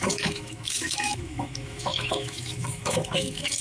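Lemon juice squeezed from a lemon dripping and trickling onto raw chicken pieces in a steel bowl: an irregular patter of small wet drips and clicks.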